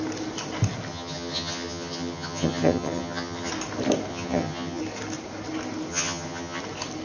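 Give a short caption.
Young macaques eating jackfruit: soft, scattered clicks, smacks and rustles of fingers tearing and handling the fruit.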